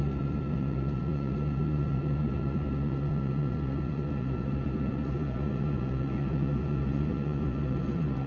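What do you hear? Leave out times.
Airbus A321 cabin noise in flight, heard from a window seat: the jet engines and rushing air make a loud, steady drone with a strong low hum and a few faint steady whines above it, unchanging throughout.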